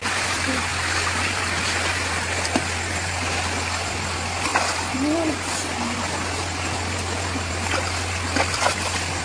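Stream water running steadily, with a few small splashes as a fish is swished and rinsed in it. A low steady hum lies underneath.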